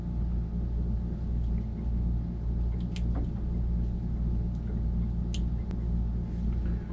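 Steady low machinery hum with a pitched drone. A few light clicks come from handling small wire pins and a plastic connector, about two and a half seconds in and twice more later.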